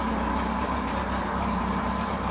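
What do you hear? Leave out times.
1999 Honda Gold Wing SE's 1520 cc flat-six engine idling steadily.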